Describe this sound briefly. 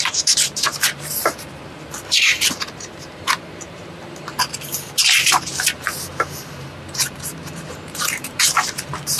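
Paper pages of a paperback book being turned by hand: repeated rustles and swishes of paper.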